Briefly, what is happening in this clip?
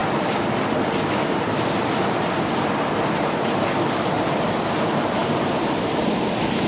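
Steady rush of running water, an even hiss with no pauses.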